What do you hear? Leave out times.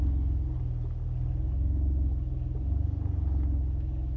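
2001 Nissan Maxima's 3.0-litre V6 with the muffler deleted, running at low rpm with a loud, unmuffled exhaust rumble.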